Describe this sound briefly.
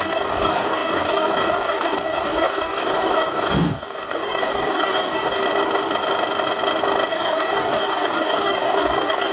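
Bench drill press running steadily, spinning an M6 threaded rod down onto a stationary 3 mm drill bit to bore out its centre: a motor hum with a rasping metal-cutting sound.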